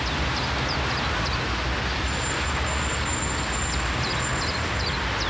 Nauener Platz in Berlin was recently remodeled and reconstructed by urban planners and acousticians in order to improve its ambiance – with special regard to its sonic properties. One of the outcomes of this project are several “ear benches” with integrated speakers to listen to ocean surf or birdsong.
Berlin, Germany